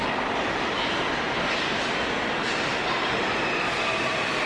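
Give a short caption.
New York City subway train running into an underground station close by: a loud, steady rush of steel wheels on rail. A few clacks from the wheels and a faint high wheel squeal sit on top of it.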